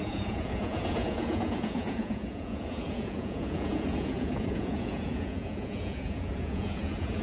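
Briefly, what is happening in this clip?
Norfolk Southern intermodal freight train's container well cars rolling past at speed.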